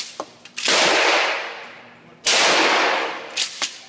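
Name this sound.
shotgun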